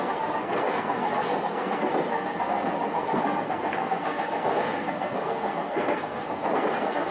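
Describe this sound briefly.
Meitetsu 6500 series electric train running, heard from inside by the cab.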